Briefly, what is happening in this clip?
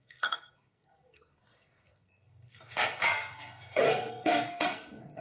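A person eating by hand from a plate.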